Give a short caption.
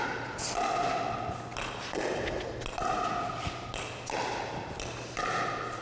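Pickleball dinks.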